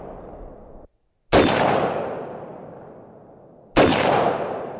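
Sig Sauer MCX Virtus pistol firing two single shots about two and a half seconds apart, with a bare flash hider on the muzzle and no blast shield. Each shot trails off in a long echo, and the tail of a shot fired just before is still fading at the start.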